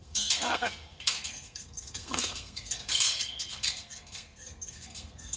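A parrot gives two short falling calls, one about a second in and one midway through, among sharp metallic clicks and clinks.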